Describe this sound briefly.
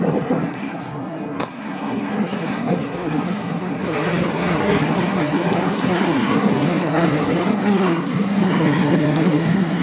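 Boeing 747's four jet engines running: first a steady high whine over a rumble as it taxis.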